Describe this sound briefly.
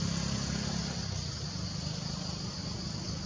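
Outdoor background noise.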